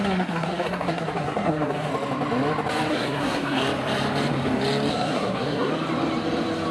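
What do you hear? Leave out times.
Several banger race cars' engines revving, their pitch rising and falling, with tyres skidding on the loose track and scattered sharp knocks of metal contact.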